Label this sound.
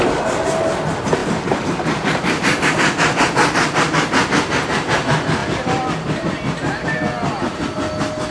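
steam locomotive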